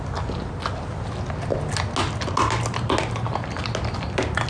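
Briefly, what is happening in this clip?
A dog chewing and crunching a hard, chewy chicken-wrapped treat.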